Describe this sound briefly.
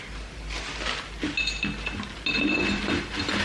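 Artificial orchid stems clinking and tapping against a glass carafe vase as they are pushed in and arranged, in irregular light knocks throughout.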